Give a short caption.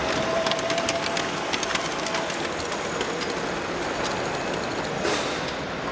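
A 5-inch gauge model freight train rolling past on its steel track, its wheels clicking over the rail joints.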